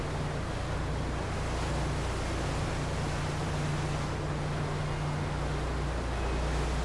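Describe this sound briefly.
Passenger ferry under way: a steady low engine hum under the continuous rushing wash of the churning wake and wind.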